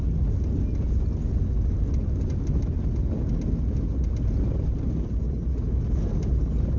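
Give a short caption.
Daihatsu Terios driving on a gravel road, heard from inside the car: a steady low rumble of engine and tyres on gravel, with occasional faint ticks.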